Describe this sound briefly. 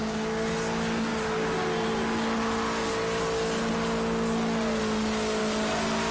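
Car engine held at high, steady revs during a tire-smoking burnout, over the hiss of spinning tires.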